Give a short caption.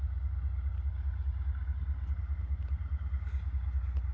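Diesel locomotive heading a ballast train, running with a steady low rumble that grows slightly louder as the train rolls slowly by, with a few short sharp clicks now and then.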